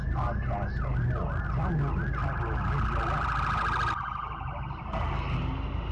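Police car siren in yelp mode, rising and falling about four times a second, then a steadier high tone that stops about three and a half seconds in, over low traffic rumble.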